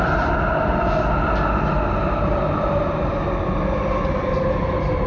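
Electric metro train running through a tunnel, heard from inside the train: a steady rumble of wheels on rails with a motor whine that slowly falls in pitch.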